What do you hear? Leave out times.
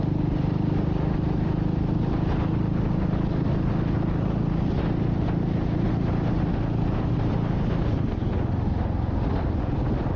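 Motorcycle engine running at a steady cruising speed under constant wind rush, the engine note shifting slightly a couple of times.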